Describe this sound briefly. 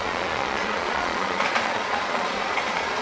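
Electric hand mixer running steadily, its beaters churning a thick mixture in a stainless-steel bowl, with a few sharp clicks as the beaters knock the bowl's side.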